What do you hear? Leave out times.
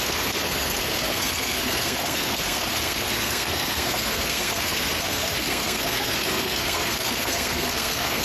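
Steady rain falling: an even hiss with many small drop impacts, unchanging throughout.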